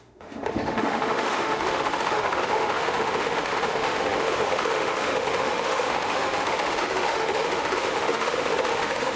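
Small electric desk fan switched on with a brief click, then running up to speed within about a second and whirring loudly and steadily, its motor and improvised blades making an even mechanical hum.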